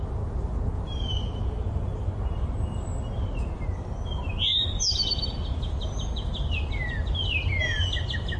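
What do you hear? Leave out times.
Wild songbirds singing and chirping.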